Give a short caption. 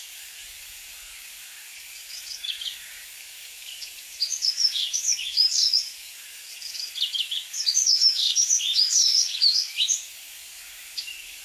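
Small songbirds singing, with many short chirps and phrases over a steady hiss.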